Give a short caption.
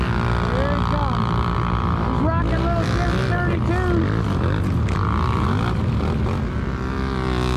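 ATV engine running steadily close by, with other ATVs revving across the field, their engine pitch rising and falling in repeated swells.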